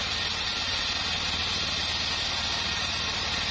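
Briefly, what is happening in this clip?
Homemade band sawmill running steadily while a board is fed through its blade and ripped lengthwise, a continuous mechanical hum and saw noise.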